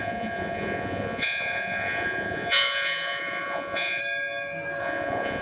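Brass temple bell struck twice, a little over a second apart, each strike ringing on in several steady tones; the second strike is the louder.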